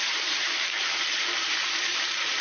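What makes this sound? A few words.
frying oil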